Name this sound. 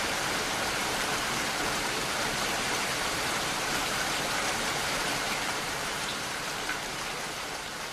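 rain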